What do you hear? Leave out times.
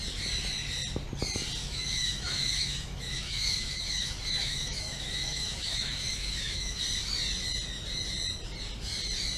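A dense chorus of high-pitched squawks and chirps from animal calls, repeated rapidly with no pause.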